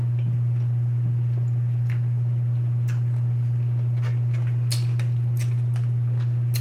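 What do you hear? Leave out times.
A steady low hum runs underneath throughout. Over it are eating noises.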